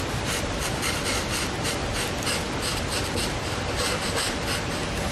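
Felt-tip marker rubbing across paper in quick, repeated colouring strokes, several a second, as an area of the drawing is filled in.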